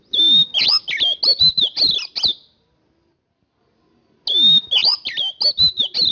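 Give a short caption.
Oriental magpie-robin (kacer) singing in harsh, scratchy bursts.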